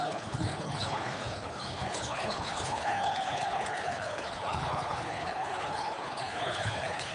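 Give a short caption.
Volleyball game in a large, echoing hall. Players shout and call over constant overlapping voices.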